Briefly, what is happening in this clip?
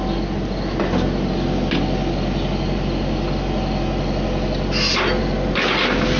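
Diesel engine of a working excavator running steadily.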